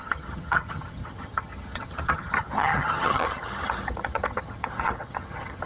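Scattered clicks, taps and light scraping from hands working on a pickup truck's plastic door sill trim plate, pressing it down and working at its screw holes.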